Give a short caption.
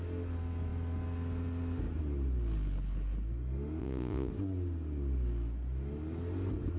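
Mazda CX-3's 2.0-litre four-cylinder petrol engine heard at the exhaust tip, blipped repeatedly while stationary.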